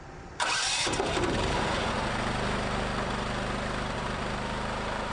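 Small open-frame portable generator engine being started: it catches about half a second in and settles into a steady, loud run.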